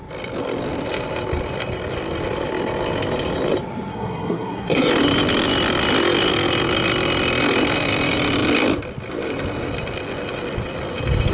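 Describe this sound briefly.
End mill on a milling machine cutting into a crankshaft counterweight, trimming it back: a rough, continuous cutting noise, with a thin steady tone in some stretches. The noise stops, restarts and changes level abruptly several times.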